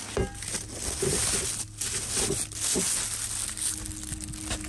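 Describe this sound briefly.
Rustling and handling of clutter in a truck cab.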